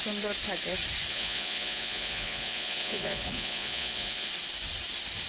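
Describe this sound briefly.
Climbing perch (koi fish) pieces frying in hot oil in an aluminium karai, giving a steady sizzle that runs without a break.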